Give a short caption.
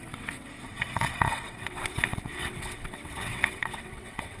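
Canoe being paddled on a pond: irregular knocks and splashes of paddle strokes against the water and the hull.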